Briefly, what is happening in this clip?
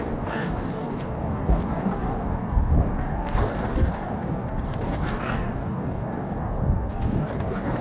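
Kayak paddling: the paddle blades dip and splash in the water with dripping between strokes, over a steady wash of water.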